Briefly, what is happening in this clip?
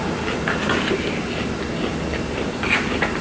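A person chewing food close to the microphone.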